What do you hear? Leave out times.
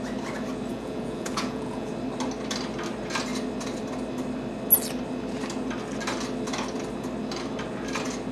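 Eating sounds: a metal fork clicking and scraping against a plastic food container and chewing, over a steady hum in the room.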